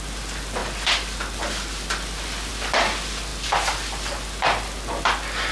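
About five separate sharp knocks and clicks as a hand sets down the espresso tamper and portafilter on the countertop and moves the cups.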